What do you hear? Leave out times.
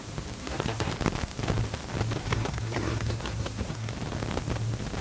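Steady hiss and low hum from a worn analogue video recording.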